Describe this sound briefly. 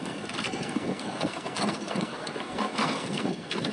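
Caterpillar hydraulic excavator running as its bucket tears into a wooden building, with repeated cracks and snaps of breaking timber and debris.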